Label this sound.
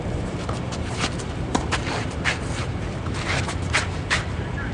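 tennis racket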